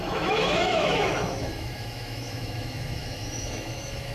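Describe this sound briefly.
Matsuura MC500V vertical machining centre spindle running up.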